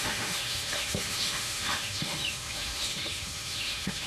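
Many short, high, falling bird chirps, with a few sharp clicks from a knife cutting a sponge gourd over a metal bowl. The loudest click comes near the end.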